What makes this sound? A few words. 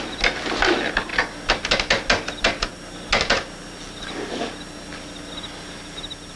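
footsteps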